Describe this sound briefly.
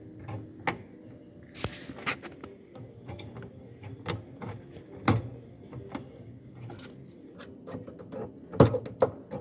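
Irregular plastic clicks and taps as a screwdriver and fingers work a fan-cooled LED headlight bulb and its wire retaining clip in the back of a Peugeot 308's plastic headlight housing.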